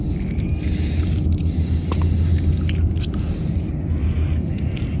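Low steady rumble on a chest-mounted camera's microphone, with a few light metallic clicks from fishing pliers being handled.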